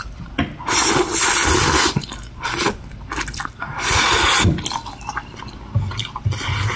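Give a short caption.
Instant rice noodles being slurped and chewed: three long slurps.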